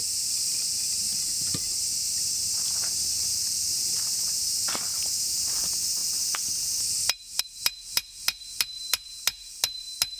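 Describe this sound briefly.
Steady high droning of a summer insect chorus.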